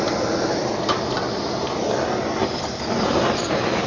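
Gas burner under a paella pan burning steadily with a rushing flame just after being lit, with a faint click about a second in.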